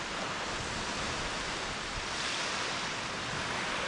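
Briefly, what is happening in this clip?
Small waves washing gently onto a sandy beach: a steady hiss of surf.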